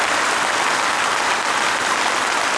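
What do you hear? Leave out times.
Steady rushing hiss of a shallow stream running over stones and small riffles, with rain falling.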